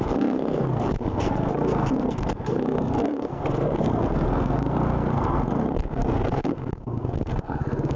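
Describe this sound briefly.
KTM enduro motorcycle engine running as it is ridden over a rough dirt trail, the throttle opening and closing, with clattering and knocks from the bike over the ground.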